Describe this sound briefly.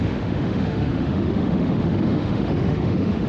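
Wind buffeting the microphone over the steady wash of breaking surf.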